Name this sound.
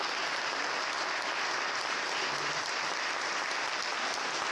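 applause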